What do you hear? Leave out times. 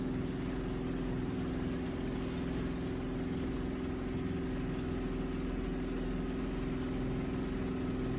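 Small sailboat engine running steadily while motoring, a constant hum over a deep rumble.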